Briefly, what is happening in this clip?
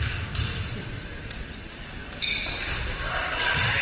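Basketball bouncing on a hardwood gym floor, a few separate dribbles echoing in the hall.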